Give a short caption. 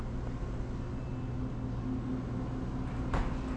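Steady low machine hum.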